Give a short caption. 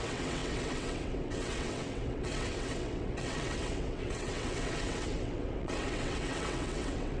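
Electric arc welding on a steel railing post.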